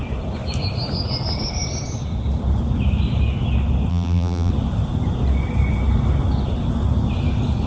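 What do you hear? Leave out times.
Morning birdsong in woodland: several short songbird phrases.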